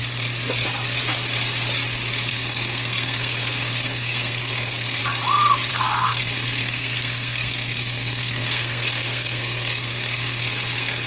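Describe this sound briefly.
LEGO Mindstorms EV3 motors and plastic gear trains whirring as the gantry machine drives its axes.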